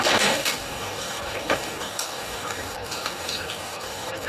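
A short crunchy snap about half a second in as a piece of chocolate bar is bitten off, then scattered faint clicks and crinkles from the pieces and wrapper being handled.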